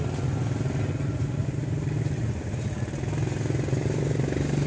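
Motorcycle engine running steadily, a low drone with no clear rise or fall.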